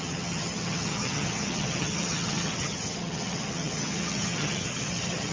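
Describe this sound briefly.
Fiber laser cutting machine cutting sheet steel: a loud, steady hiss from the cut over a steady low hum, with three brief dips in the hiss.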